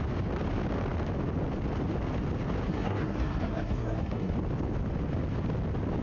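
Strong wind buffeting the microphone in a steady low rumble, over the noise of breaking sea surf.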